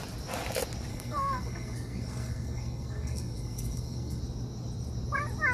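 Steady high trilling of insects, with a sharp click a moment in and short chirping calls about one and a half seconds in and again near the end.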